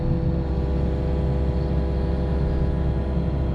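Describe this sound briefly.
Mini excavator's diesel engine running steadily at working throttle, a constant even drone with a steady pitched hum that holds without change.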